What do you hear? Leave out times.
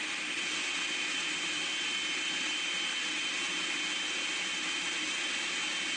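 Food processor running steadily with a high-pitched motor whine, its blade grinding a wet batter of prunes and banana.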